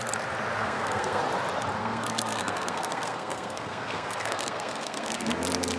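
Passing road traffic, cutting in abruptly a moment in: a steady rush of tyres and engines as cars drive by close at hand, with a deeper engine hum swelling as a car passes near the end.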